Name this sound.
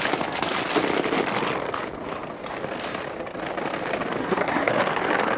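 roller skates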